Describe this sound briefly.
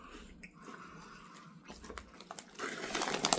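Takis Chippz BBQ Blast potato chips being crunched while chewing.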